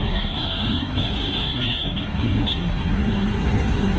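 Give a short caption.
Road traffic heard from a moving double-decker bus: a steady rumble of engines and tyres.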